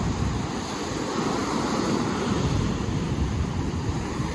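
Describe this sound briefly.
Ocean surf washing ashore.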